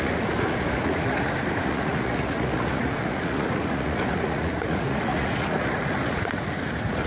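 Steady rush of a creek running over rocks, with a couple of short sharp clicks about four and a half and six and a half seconds in.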